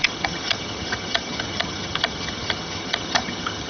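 A series of sharp, unevenly spaced clicks, about a dozen over four seconds, the loudest near the start, against a faint background.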